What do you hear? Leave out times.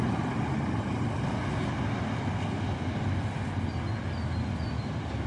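Road traffic on a main road: tyre and engine noise from passing vehicles.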